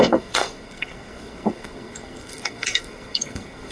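A couple of sharp clicks just after the start, then a short cluster of lighter clicks and taps near the end, with quiet room tone between: small hard objects being handled.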